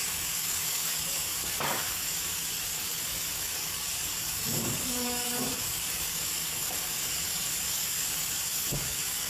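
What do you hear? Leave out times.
Chicken fillets sizzling in hot butter in a cast-iron skillet, a steady hiss.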